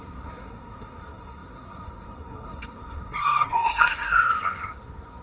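A young child's high, wavering squeal that slides down in pitch, lasting about a second and a half and starting about halfway through.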